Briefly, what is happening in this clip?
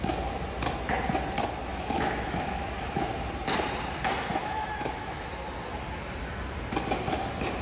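Irregular sharp pops and knocks, about a dozen in all, from play in a ball-blaster arena, over a steady hum.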